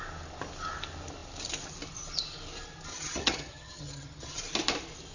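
A plastic spoon stirring thick sambar in a metal pressure-cooker pot, with three light knocks of the spoon against the pot.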